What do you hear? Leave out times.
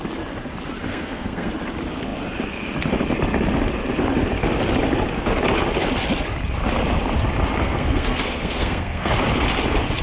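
Mountain bike ridden down a trail: a continuous rough rumble of tyres over dirt and stones, rising and falling, with wind on the microphone. A couple of sharp knocks from the bike stand out.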